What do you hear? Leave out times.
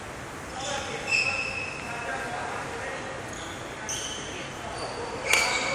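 Badminton rally: sharp racket strikes on the shuttlecock at irregular intervals, with short squeaks of shoes on the wooden court floor, echoing in a large hall.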